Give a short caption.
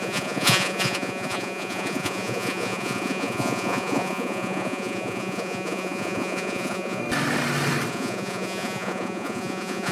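Industrial sewing machine stitching a leather boot upper and its insulated lining, running in stretches.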